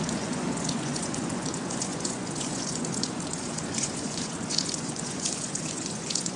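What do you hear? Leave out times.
Water from a garden hose splashing onto a wet towel and a metal drain grating.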